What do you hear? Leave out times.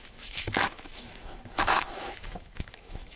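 Hands crushing and crumbling packed balls of baking soda, with an irregular run of dry crunches. A few sharper cracks stand out.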